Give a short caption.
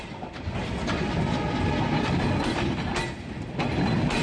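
Stainless steel passenger coaches of a departing intercity train rolling past close by, their wheels clattering over the rail joints in a steady clickety-clack.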